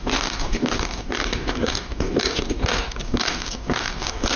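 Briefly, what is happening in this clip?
Close-miked crunching of dry, uncooked basmati rice being chewed: a fast, irregular run of sharp crunches.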